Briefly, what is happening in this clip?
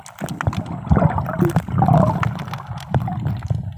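Water heard through an underwater camera: muffled, uneven sloshing and gurgling, with many scattered clicks and crackles.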